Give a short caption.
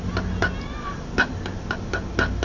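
A woman voicing the letter P's sound over and over.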